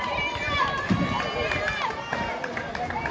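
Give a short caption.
Swim-meet spectators shouting long, high-pitched cheers at swimmers racing in the pool, several voices overlapping over a background of crowd noise.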